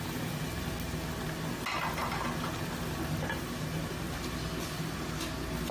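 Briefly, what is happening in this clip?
Stew bubbling in aluminium pots over gas burners, a steady simmer with a low burner hum.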